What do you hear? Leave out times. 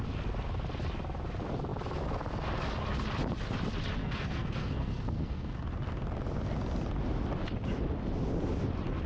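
Steady wind buffeting on a GoPro's microphone as a skier descends a steep slope at speed, with the sharp scrape of ski edges on crusty snow now and then.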